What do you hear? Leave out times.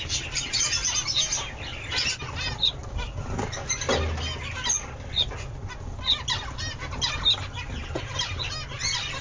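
A flock of zebra finches calling together.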